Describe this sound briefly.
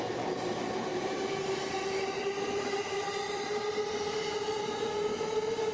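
JR East E231-series electric commuter train pulling away, its inverter and traction motors giving a whine that rises slowly and steadily in pitch as it accelerates, over the running rumble of the cars.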